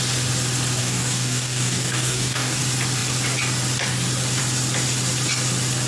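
Chef's knife tapping on a plastic chopping board while dicing tomato: a handful of sparse, irregular taps, the clearest about four seconds in, over a steady low hum and hiss.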